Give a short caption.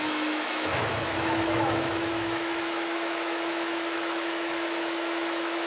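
An electric machine motor running steadily, a loud even hiss with a steady hum.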